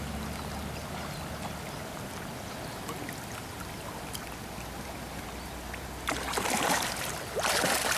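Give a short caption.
Hooked Atlantic salmon splashing and thrashing at the surface in the shallows by the bank, in irregular bursts, over the steady rush of the river.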